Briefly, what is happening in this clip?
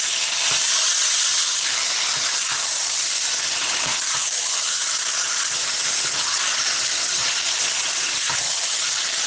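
Meat and bitter gourd sizzling as they are stir-fried in a non-stick wok, being browned, with a wooden spatula scraping and knocking against the pan now and then.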